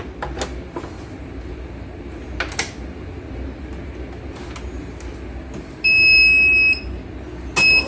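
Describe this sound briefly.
Computerized embroidery machine beeping at touch-panel button presses, with clicks, and its frame-drive motors whirring in rising spurts as the embroidery frame moves. In between comes a steady high hum from the drive. The machine is being run to check a fault in which its stitch spacing has gone wrong.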